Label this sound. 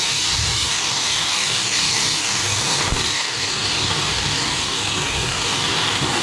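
frying meat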